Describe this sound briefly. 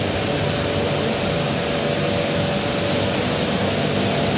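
BTS Skytrain train standing at the platform with its doors open, a steady machine hum with a couple of held tones.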